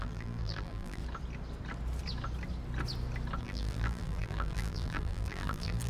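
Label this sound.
bird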